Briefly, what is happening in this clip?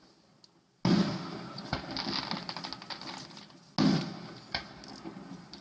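Aerial firework shells bursting.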